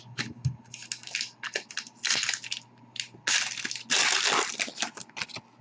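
Foil wrapper of a hockey card pack crinkling and tearing as it is opened by hand: irregular crackles, with louder spells about two and a half seconds in and again around three and a half to four and a half seconds in.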